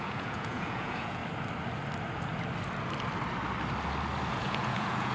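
Steady rush of water pouring over a low dam spillway, with one sharp click just after the start.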